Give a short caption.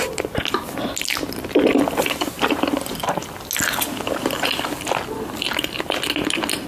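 Close-miked eating: a person biting and chewing mouthfuls of gravy-covered poutine fries, with many small mouth clicks throughout.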